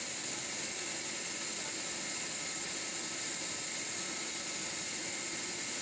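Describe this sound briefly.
Boeing 737 Business Jet's CFM56-7 turbofan engines running at idle on the apron after pushback: a steady rushing hum with a thin, constant high whine.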